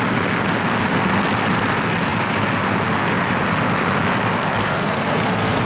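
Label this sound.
firecrackers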